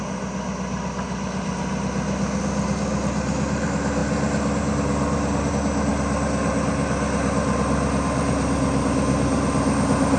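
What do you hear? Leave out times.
Alsthom diesel-electric locomotive running as it approaches at the head of a passenger train, its engine growing steadily louder.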